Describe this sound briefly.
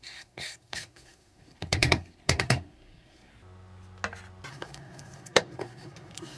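Irregular scrapes, scratches and small taps of hand work.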